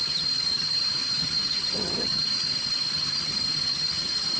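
Steady high-pitched insect chorus, a single whining tone that holds without a break.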